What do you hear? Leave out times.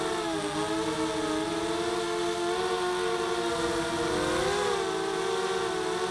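Four brushless motors (RCTimer 2300 kV) spinning 5x3 propellers on a 250-size quadcopter, whining in several close tones whose pitch wavers up and down with the throttle.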